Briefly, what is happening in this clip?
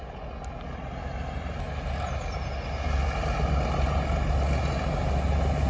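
Pair of Class 37 diesel locomotives, English Electric V12 engines, thrashing under full power as they pass.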